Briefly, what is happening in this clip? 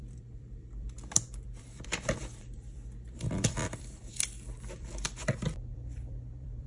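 Tape and a sheet of foil transfer film being handled: strips of tape pulled, torn and pressed down along the foil's edges, with the thin foil crinkling under the hands.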